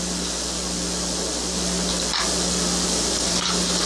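Steady hiss with a low hum underneath: background noise of an old analog recording during a pause in speech. Two brief clicks sound, about halfway through and again near the end.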